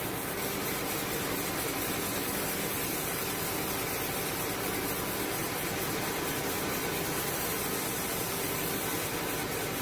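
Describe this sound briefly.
Band sawmill running steadily as its blade cuts a long slab from a cempedak heartwood log: an even, unbroken machine drone.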